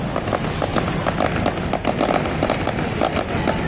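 Fireworks crackling in a rapid, irregular run of sharp pops, several a second, over the steady hum of motorcycle traffic.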